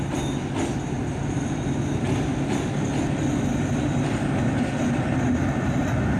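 Diesel-hauled passenger train rolling slowly into the station: a steady low rumble of the locomotive engine and wheels on rails, with a few faint clicks, growing slightly louder as it passes.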